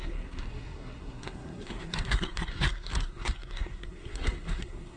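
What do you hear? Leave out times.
Bicycle rolling along a paved path: steady wind rumble on the camera microphone and tyre noise.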